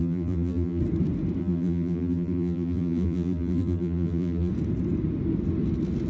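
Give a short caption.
Jet airliner engines at takeoff thrust heard from inside the cabin: a loud, steady low rumble through the takeoff roll and lift-off.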